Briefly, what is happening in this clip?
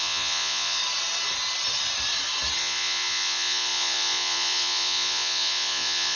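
Corded electric hair clippers running steadily as they are pushed over the scalp, cutting through about four weeks of hair growth; an even, high-pitched buzz with a few soft knocks.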